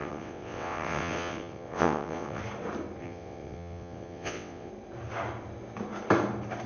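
Small cardboard box handled and its tuck-in flap pried open: cardboard rubbing and scraping, with a few sharp taps and clicks spread through it.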